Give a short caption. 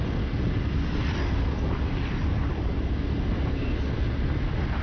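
Steady wind rush on the microphone of a moving motorcycle, with the engine and road noise underneath.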